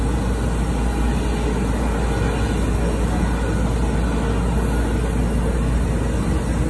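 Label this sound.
jet engine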